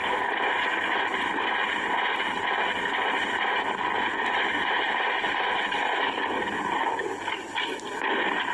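Steady, harsh static-like noise from a corrupted CD video playing through computer speakers, the sound of the damaged disc's audio; it breaks up into choppy stutters near the end.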